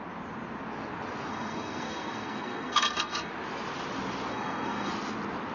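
Steady outdoor background noise with distant traffic. About two and a half seconds in, a steel shovel blade scrapes and briefly rings against sanded block paving.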